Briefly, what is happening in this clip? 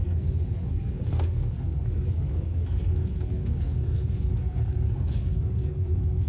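Steady, heavy low rumble of the Argo Wilis diesel train standing at or creeping into the station, with a steady hum over it and a few light clicks.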